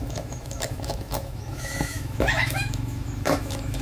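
Sharp metallic clicks and taps of a chuck key and drill bit against an electric drill's keyed chuck as a bit is fitted, the loudest click about three and a half seconds in. A short animal call sounds in the background about midway.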